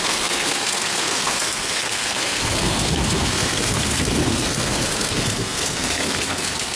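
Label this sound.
hail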